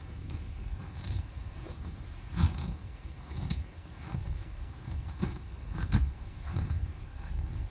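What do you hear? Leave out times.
Knife blade shaving down a dry wooden stick, carving a feather stick for fire-lighting.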